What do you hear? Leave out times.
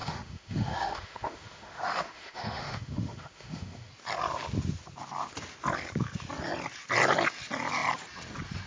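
A Labrador and a brown puppy play-fighting, with a run of short growls and barks in irregular bursts.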